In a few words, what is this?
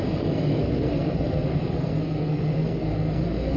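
jeep engine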